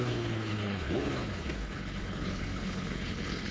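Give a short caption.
Sportbike engine running hard.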